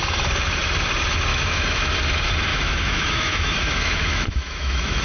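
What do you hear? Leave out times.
Racing kart engine running at speed, heard from onboard the kart, with heavy wind and vibration rumble on the microphone. The sound dips briefly a few times.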